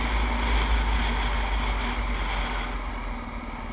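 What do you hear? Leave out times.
Dirt bike engine running while riding, heard through a bike-mounted camera with wind rumbling on the microphone.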